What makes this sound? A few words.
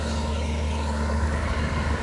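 tractor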